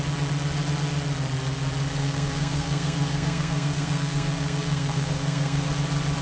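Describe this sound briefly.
Hexacopter's six electric motors and propellers running steadily in flight.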